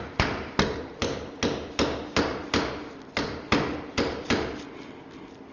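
Rubber mallet blows driving the inboard CV joint's ball bearing assembly onto an ATV drive axle to seat it fully: a steady run of short knocks, about two and a half a second. The blows pause for about a second near the end, then one more lands.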